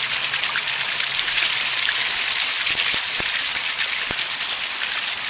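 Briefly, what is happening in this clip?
Water running down a copper rain chain of shallow square pagoda cups, splashing steadily from one cup into the next with a dense patter of drips.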